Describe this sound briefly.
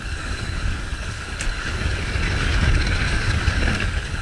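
Water rushing along the hull of a small sailboat under way, with wind buffeting the microphone as a steady low rumble.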